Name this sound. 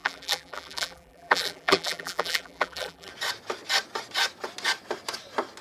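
hand plane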